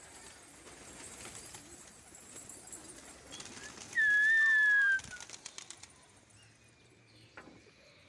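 Flock of domestic pigeons flapping their wings as they take off and fly around. About four seconds in there is one loud, clear whistle lasting about a second, falling slightly in pitch.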